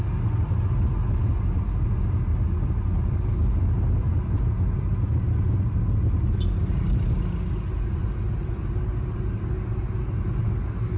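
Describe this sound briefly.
A car driving on city roads, with a steady low rumble of engine and tyres heard from inside the cabin.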